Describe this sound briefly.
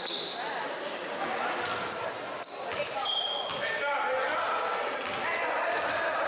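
A basketball being dribbled on a hardwood gym floor, with sharp repeated bounces. Voices of players and spectators echo around the hall throughout.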